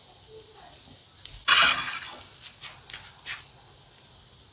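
A metal spatula scraping under fried eggs in a black skillet: one harsh scrape lasting about half a second, with a few light metallic clinks before and after it.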